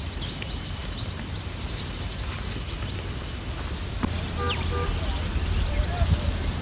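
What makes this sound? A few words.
bird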